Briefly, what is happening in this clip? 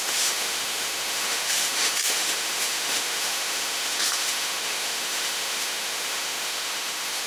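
Steady hiss of outdoor forest ambience with a few scattered sharp clicks.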